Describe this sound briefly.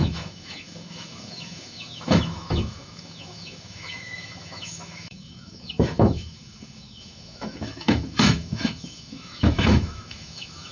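Irregular knocks and thuds of household items being picked up and set down on a wooden plank floor.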